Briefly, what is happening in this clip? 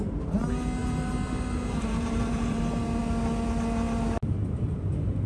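Instant hot-drink dispenser running while it dispenses into a paper cup.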